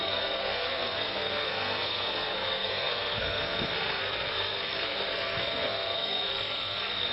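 Electric RC model Bell UH-1 Huey helicopter's motor and rotor running steadily: a high motor whine over a whirring hiss.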